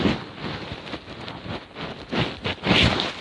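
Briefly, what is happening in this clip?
Handling noise from a phone as it is typed on: an irregular run of soft taps and rustles.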